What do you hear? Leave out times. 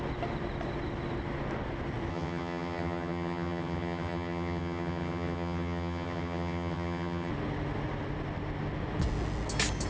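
Sportbike engine running at a steady cruise under heavy wind and road noise, as heard from the rider's own bike. The engine tone holds steady.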